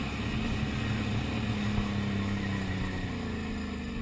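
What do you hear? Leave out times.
Quad bike (ATV) engine running under way on a dirt track, its note stepping up and down as the throttle opens and closes.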